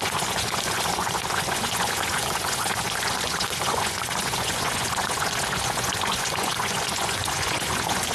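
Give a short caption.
Green chicken curry gravy simmering in an iron karahi over a wood fire.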